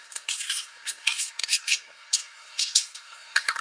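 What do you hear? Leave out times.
Knocks and scrapes as lumps of half-frozen ice cream go into a plastic mixer-grinder jar.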